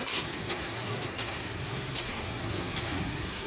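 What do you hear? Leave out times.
HP Ink Tank 316 inkjet printer running a copy job: the mechanism whirs as the page is fed through.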